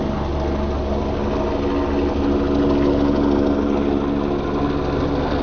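Agusta A109 medivac helicopter lifting off and climbing overhead: a steady, rapid rotor beat under a turbine hum, growing a little louder as it rises.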